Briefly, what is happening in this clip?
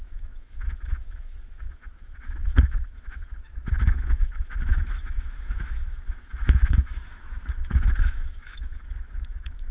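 Mountain bike ridden fast over a dirt singletrack. Wind buffets the microphone as a steady rumble, broken by irregular knocks and rattles as the bike hits bumps in the trail.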